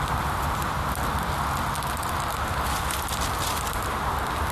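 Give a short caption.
Birch bark burning with scattered small crackles and pops, over a steady low rumble of distant highway traffic.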